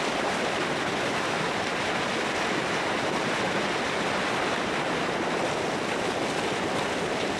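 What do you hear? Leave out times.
Steady rushing, splashing water where the pond's open water churns white near the shore.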